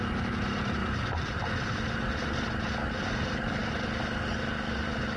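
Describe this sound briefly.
Suzuki V-Strom 650's V-twin engine running as the motorcycle climbs, over a steady haze of riding noise.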